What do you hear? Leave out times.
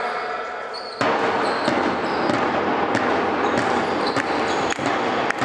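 Handball play on a wooden sports-hall court: a ball bouncing and thudding, with short shoe squeaks on the floor, over echoing hall noise.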